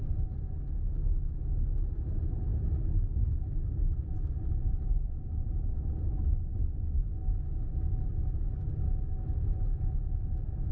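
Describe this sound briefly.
Steady low rumble of a Scania Caetano Levante 2 coach under way, heard from inside the passenger cabin: engine drone and road noise, with a few faint engine tones held level throughout.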